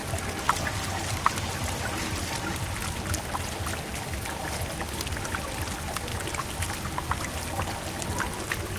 The sound of the water of the fountain in the main square in Nova Gorica.